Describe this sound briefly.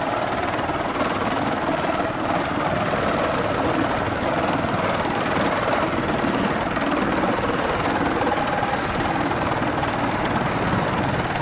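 Wood lathe running while a long hand-held hollowing tool cuts inside the bored end of a spinning wooden vessel. The cutting noise starts suddenly and stays steady.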